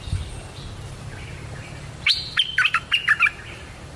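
A bulbul calls: faint notes first, then, about two seconds in, a loud quick run of about eight notes lasting just over a second.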